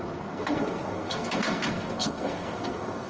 Stockum, Düsseldorf, Deutschland - düsseldorf, trade fair, hall 15
Inside hall 15 of the Düsseldorf trade fair during the DRUPA. The close up recorded sound of of a folder machine.
soundmap nrw - social ambiences and topographic field recordings
Düsseldorf, Germany